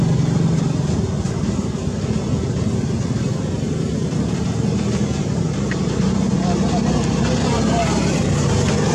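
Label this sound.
traffic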